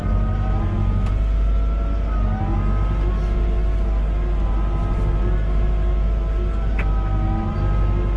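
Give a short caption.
Volvo EWR150E wheeled excavator at work: its diesel engine runs with a steady low hum, under a hydraulic whine that wavers and glides up and down in pitch.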